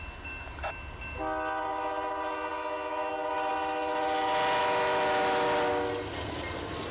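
Air horn of a BNSF GE Dash 9 (C44-9W) locomotive sounds one long blast, starting about one and a half seconds in, lasting nearly five seconds and growing louder as the locomotive closes in. It cuts off as the lead units rush past, their engines and wheels making a loud rushing noise.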